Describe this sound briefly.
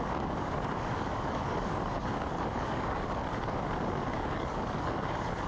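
Freefall wind rushing over a skydiver's body-worn camera microphone: loud, steady wind noise that does not let up.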